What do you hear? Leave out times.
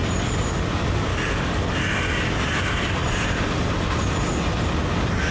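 Steady low rumble of city traffic.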